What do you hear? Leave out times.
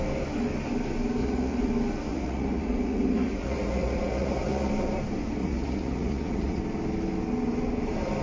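Scania K320UA bus's 9-litre five-cylinder diesel engine pulling away through several gear changes.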